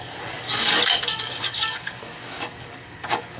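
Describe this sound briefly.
Tennis racket string being drawn by hand through the grommets and across the other strings in rasping pulls.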